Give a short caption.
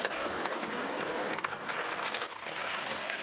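Skateboard wheels rolling over rough concrete, a continuous gritty rumble. Now and then there are sharp clacks as the board is popped and landed on tricks.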